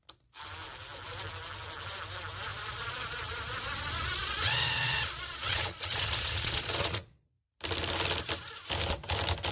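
Cordless impact driver hammering a self-tapping screw through a metal strut bracket into the RV door frame: one long run of about seven seconds that grows louder, a brief stop, then several short trigger bursts near the end.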